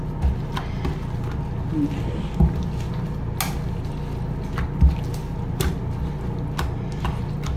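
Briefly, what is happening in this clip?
Wet cotton T-shirt being kneaded and pressed into Kool-Aid dye paste in a sink, giving irregular soft wet squelches and light clicks over a steady low hum.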